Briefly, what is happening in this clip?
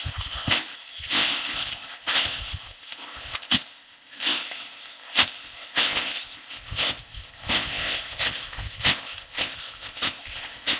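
Machete chopping through tall, dry grass stalks: repeated sharp chops at an uneven pace, with the rustle and swish of the cut stems.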